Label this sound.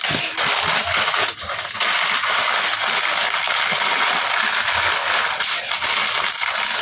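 plastic wrapper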